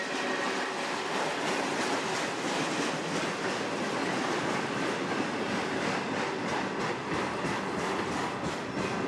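Freight train cars, autoracks, rolling steadily past: continuous wheel-and-rail rumble with rapid clickety-clack of wheels over rail joints.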